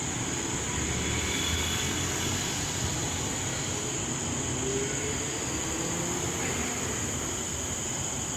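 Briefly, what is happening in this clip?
Steady rain with wind in the trees: a continuous rushing noise with a low rumble underneath.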